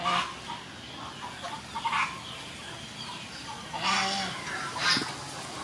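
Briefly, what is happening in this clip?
Chickens clucking and calling on and off in short separate calls, with a few sharp knocks.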